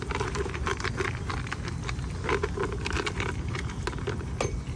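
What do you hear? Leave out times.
Deer buck feeding with its muzzle in a plastic bucket: a run of crisp crunching and clicking as it chews and noses through the food.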